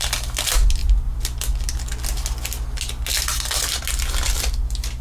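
Foil Pokémon booster pack wrapper crinkling and tearing as it is opened, in bursts of sharp crackles, over a steady low hum.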